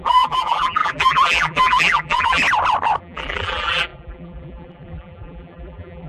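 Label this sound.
green pigeon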